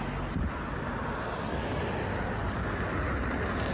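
Steady road traffic noise, gently swelling toward the end as a car passes, with a short knock about half a second in.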